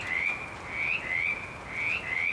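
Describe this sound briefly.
Frogs calling.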